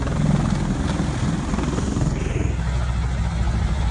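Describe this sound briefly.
Bell Boeing MV-22 Osprey tiltrotor hovering close by in helicopter mode: its two big proprotors and turboshaft engines make a loud, steady, deep rotor beat and rumble.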